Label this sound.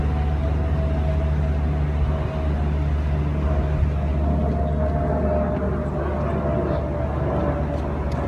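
golf swing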